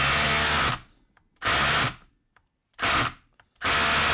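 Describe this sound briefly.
Milwaukee cordless impact driver hammering a socket on a bolt set in a wooden stump, in five short bursts with pauses between.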